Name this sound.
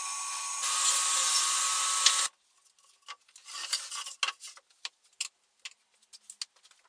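power tool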